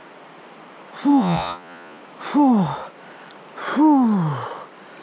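A man gasping and groaning three times with the shock of cold river water, each a short breathy 'oh' falling in pitch, the last the longest.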